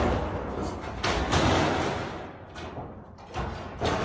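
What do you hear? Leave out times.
Corrugated roof sheets being knocked loose overhead during demolition.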